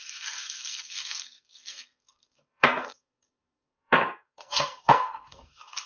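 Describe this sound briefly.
Plastic wrapping crinkling and rustling as glass oil bottles are unwrapped and unpacked from a cardboard box, broken up by several short sharp knocks of the bottles and box being set down on the counter.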